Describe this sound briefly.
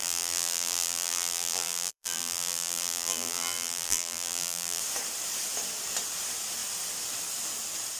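Diced potatoes sizzling in hot oil in a kadai, with small clicks and scrapes of a metal spatula against the pan as they are stirred.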